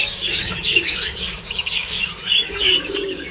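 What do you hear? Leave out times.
A group of turkey poults peeping and chirping without a break in high, thin calls.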